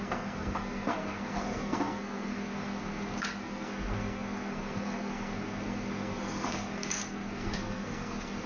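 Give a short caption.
Scattered clicks and knocks of a long cake knife and cake board against a granite counter as a sponge cake is trimmed and sliced into layers, over a steady low hum.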